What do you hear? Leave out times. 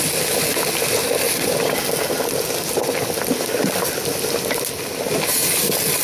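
Chicken in peanut-butter sauce boiling in a metal pot over a wood fire while being stirred with a wooden spoon, with many small sharp pops and clicks.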